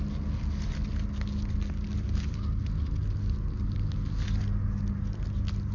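Dry fallen leaves crackling and rustling in scattered sharp clicks as a gloved hand digs through leaf litter, over a steady low hum.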